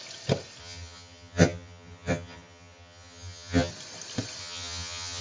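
Kitchen tap running into a stainless steel sink, dying away about half a second in; a few sharp knocks of the fish and hands against the sink follow, then the tap comes on again about three and a half seconds in and water runs over the pike as it is rinsed.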